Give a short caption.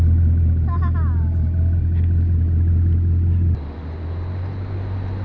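Bugatti Chiron's quad-turbo W16 engine idling loudly, heard close behind its exhaust, with a steady low hum.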